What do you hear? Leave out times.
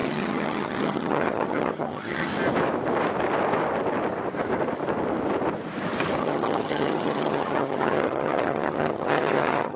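Go-kart engines running as karts lap the track, a steady mechanical noise throughout, mixed with wind on the microphone.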